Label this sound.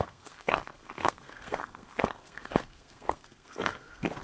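footsteps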